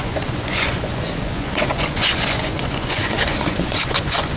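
Paper rustling and crinkling in short, soft bursts as fingers fold a small piece of origami paper and push one side of it inward. Several light crackles, the loudest near the end.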